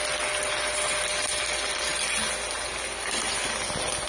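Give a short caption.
Chile cuaresmeño strips, onion and diced tomato cooking in a pan over a gas flame, giving a steady sizzling hiss as the tomato juices bubble, with a few light clicks and scrapes of a stirring spoon.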